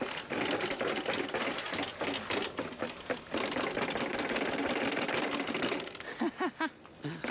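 Electric bike rattling and clattering over rough ground as its suspension takes the bumps, a rapid run of knocks and clicks that eases off about five and a half seconds in.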